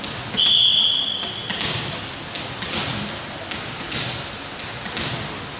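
Referee's whistle blown once, a steady high tone of about a second near the start, signalling the serve. It is followed by scattered thuds of a volleyball bouncing on the hardwood gym floor.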